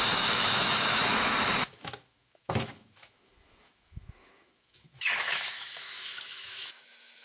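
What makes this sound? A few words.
belt sander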